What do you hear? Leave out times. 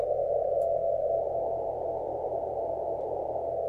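Software-defined radio receiver audio in CW mode at 332 kHz.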